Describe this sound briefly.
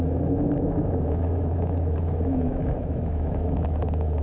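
Loud, steady low rumble of road and traffic noise picked up while riding a Segway Ninebot Max G30LP electric kick scooter through city streets.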